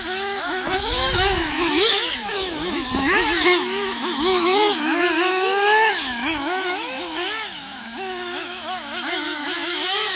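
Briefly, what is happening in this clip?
Nitro engines of 1/8-scale RC buggies (Argus A5 and Spower S7) revving up and down as the cars race, two engine notes overlapping, their pitch rising and falling constantly with the throttle.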